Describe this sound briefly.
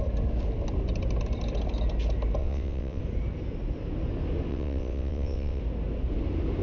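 Steady low rumble of a bicycle rolling over stone paving, heard through a camera mounted on the bike, with a constant patter of small rattles. City street noise runs underneath.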